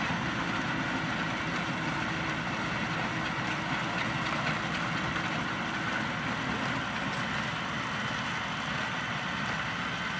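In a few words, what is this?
tractor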